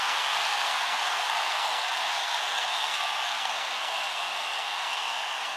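A steady, even hiss of noise with nothing standing out from it.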